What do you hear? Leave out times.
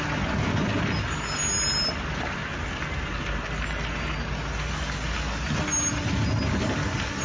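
Diesel engine of a Volvo FH logging truck running at low speed as it creeps through a tight turn with a long log trailer.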